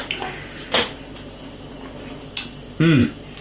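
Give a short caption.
Mouth sounds of a man tasting a mouthful of beer: soft, wet lip smacks and tongue clicks, about nine of them spread out.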